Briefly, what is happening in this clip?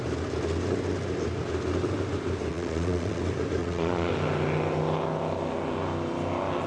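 Steady low engine drone that starts suddenly and holds evenly.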